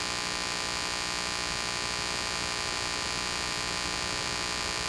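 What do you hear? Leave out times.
Steady electrical hum with hiss and nothing else: no crowd, whistle or play sounds, the noise floor of a soundtrack-less film transfer.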